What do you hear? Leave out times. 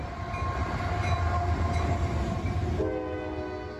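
CSX freight locomotives sounding their air horn for the grade crossing.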